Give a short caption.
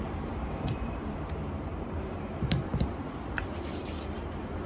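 Steady low background hum with a few faint clicks and taps from hands working soft modelling clay on a tabletop.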